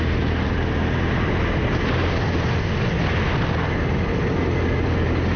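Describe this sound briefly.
Go-kart engine running hard on track, heard from the driver's helmet camera. Its note rises and falls as the kart comes off and back on the throttle.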